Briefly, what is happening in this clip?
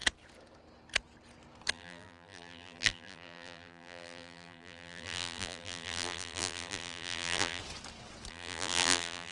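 Hand pruning shears cutting grapevine canes.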